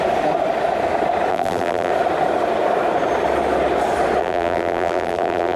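Model railway trains running on the layout track, a steady rumble with no breaks, over hall chatter.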